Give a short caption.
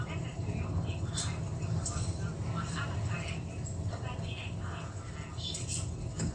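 Steady low rumble of an old car's engine and road noise heard from inside the cabin.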